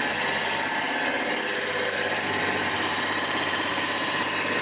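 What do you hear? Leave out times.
A boring and milling machine's disc cutter head spins as it mills the gasket face of a warped Ford Model A cast-iron cylinder head flat.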